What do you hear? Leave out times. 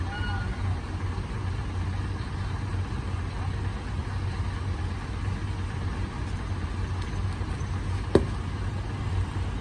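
Truck engine idling steadily.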